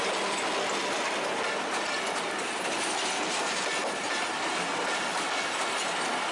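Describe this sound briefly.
A diesel locomotive hauling an express passenger train draws near with a steady engine drone that grows louder.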